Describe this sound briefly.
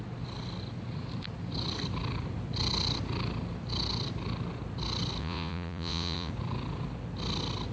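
Domestic cat purring faintly close to the microphone.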